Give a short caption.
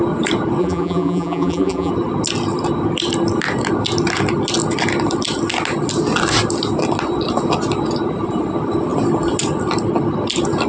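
A hard slate pencil being bitten and chewed right at the mouth: irregular sharp crunching snaps and gritty chewing clicks.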